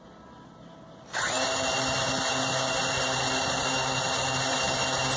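C-Fly Faith 2 quadcopter's brushless motors and propellers spinning at idle for about four seconds, starting abruptly about a second in and cutting off suddenly: a motor test right after the drone has bound to its controller.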